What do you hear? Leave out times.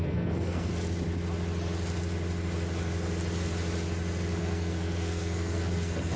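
Motorboat engine running steadily at cruising speed, an unchanging low hum.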